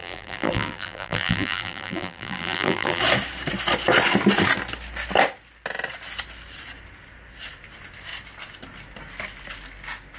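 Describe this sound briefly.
Cardboard shipping box being handled and opened: scattered knocks and scrapes.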